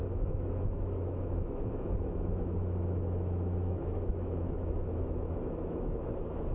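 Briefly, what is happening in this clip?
Honda Gold Wing motorcycle cruising at steady speed: a low, even engine hum under loud wind rush on the bike-mounted microphone.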